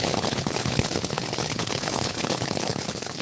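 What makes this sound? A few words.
rain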